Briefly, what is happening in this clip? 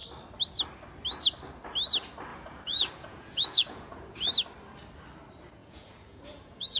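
Newly hatched chick peeping.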